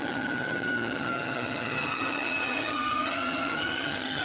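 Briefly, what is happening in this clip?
A compact circular saw with a toothed blade cutting through the aluminum seat rail of a boat hull. It makes a loud, continuous whine that wavers in pitch as the blade bites into the metal.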